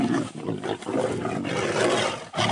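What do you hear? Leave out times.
Two tigers roaring at each other as they fight.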